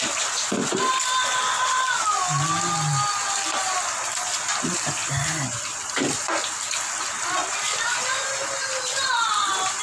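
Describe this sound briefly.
A spatula stirring pork, potatoes and cabbage in a wok of simmering pochero sauce: wet sloshing with occasional clicks of the spatula against the pan. Faint voices come and go in the background.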